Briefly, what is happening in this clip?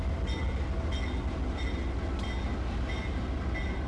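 Diesel-electric freight locomotives rolling past at low speed.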